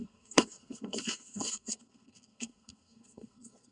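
Hands handling trading-card boxes and packaging on a table: a sharp tap or click, then a spell of rustling, followed by a few small scattered ticks.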